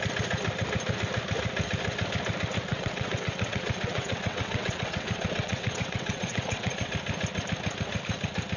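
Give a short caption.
Rice-paddy tractor's engine running steadily with a fast, even pulse, slowly growing fainter.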